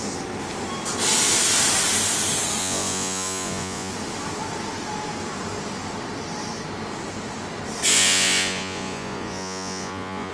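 Odakyu 1000-series electric train standing at the platform with a steady background hum. Compressed air hisses loudly about a second in and fades over a couple of seconds. A shorter, sharper air hiss follows about seven and a half seconds in.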